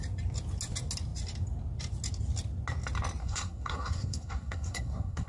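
Pliers clicking and scraping irregularly against the metal nut of a conduit fitting as it is tightened onto an outdoor electrical box, over a steady low rumble.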